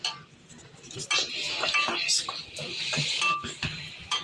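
Kitchen clatter: scattered light clinks and knocks, with a hissing rush from about a second in until past the middle.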